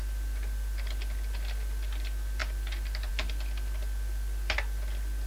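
Computer keyboard being typed on: irregular runs of key clicks with a few sharper keystrokes, over a steady low hum.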